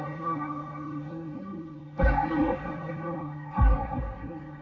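Deep bell tolling in a dramatic soundtrack. The ring of one strike fades, then the bell is struck again about two seconds in and more softly near the four-second mark. Each of those two strikes comes with a pair of deep booming thumps like a heartbeat.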